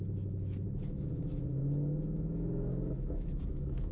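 Ford Mustang GT's 5.0-litre V8 pulling under acceleration, heard from inside the cabin. The engine note climbs in pitch over the first two seconds and breaks briefly about three seconds in.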